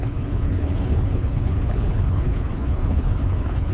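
Kawasaki Mule Pro FXR side-by-side driving along a rough gravel desert trail: a loud, steady low rumble of its three-cylinder engine and drivetrain, with tyres crunching over stones.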